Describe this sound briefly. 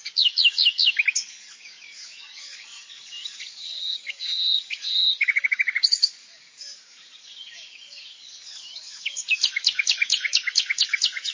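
Songbirds singing.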